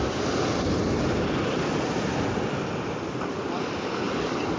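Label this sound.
ocean surf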